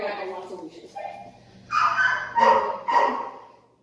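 A dog barks three times in quick succession, loudly, in the second half.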